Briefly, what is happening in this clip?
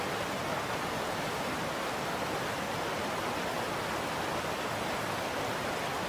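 River water rushing steadily over rocks and shallow riffles, an even unbroken rush.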